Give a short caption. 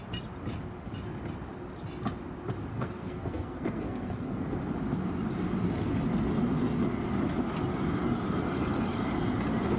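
A tram approaching and passing close by.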